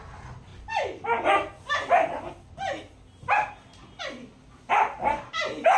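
Dogs giving excited play barks and yips while tugging at a toy: a string of short barks, each falling in pitch, coming faster near the end.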